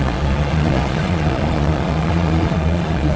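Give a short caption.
Cabin sound of a Wright-bodied Volvo single-deck bus on the move: steady engine and road rumble.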